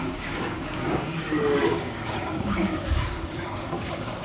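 Hand milking a buffalo: streams of milk squirting from the teats into a steel pail, a hissing series of repeated squirts.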